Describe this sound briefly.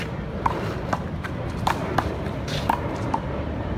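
Small rubber handball being struck by hand and smacking off a concrete wall and pavement during a one-wall handball rally.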